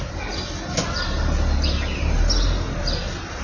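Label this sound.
bird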